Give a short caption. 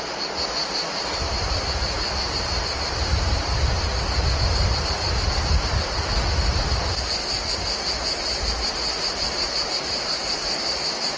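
Insects chirring in a steady, high-pitched chorus with a fast shimmer.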